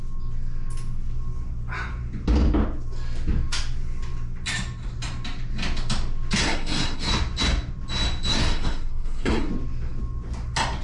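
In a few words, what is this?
knocking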